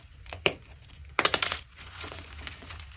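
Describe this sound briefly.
Dyed gym chalk being crushed and crumbled: irregular crisp crunches and crackles, a few sharp and loud, with softer crumbling between.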